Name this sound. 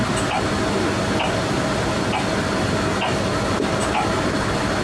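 clock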